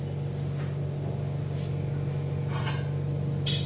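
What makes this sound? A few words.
knife and pot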